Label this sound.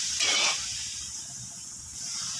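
sizzling oil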